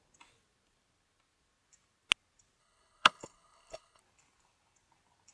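Two sharp computer mouse clicks about a second apart, near the middle, with a few faint ticks around them.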